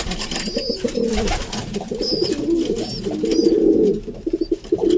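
Homing pigeons cooing, several low wavering coos overlapping one another.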